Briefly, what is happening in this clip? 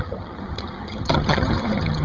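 Water splashing and sloshing around a small inflatable boat drifting on a river, with irregular sharp splashes and knocks.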